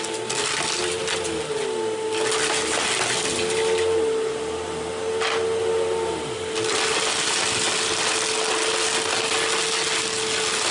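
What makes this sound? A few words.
vacuum cleaner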